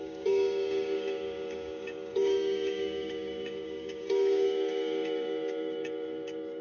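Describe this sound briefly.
Junghans pendulum mantel clock striking twelve.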